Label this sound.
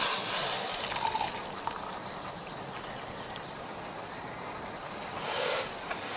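pouring water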